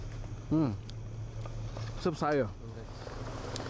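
Two short voiced exclamations from people, one just under a second in and one about halfway through, over a steady low hum.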